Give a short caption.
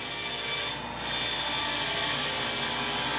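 A table saw running and ripping plywood.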